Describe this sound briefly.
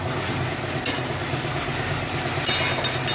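Steel spatula stirring and scraping fried leafy greens in a kadai, with scattered clicks and taps of metal on the pan, over a steady low hum.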